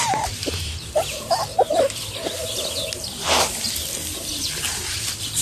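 Young puppies whimpering and squeaking: short, high cries that rise and fall, with one longer, steadier whine about two and a half seconds in.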